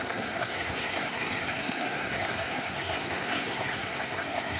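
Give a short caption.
Al-Ghazi tractor's diesel engine driving a wheat thresher, running steadily, with the threshing machine's fast, dense mechanical rattle as wheat is fed in.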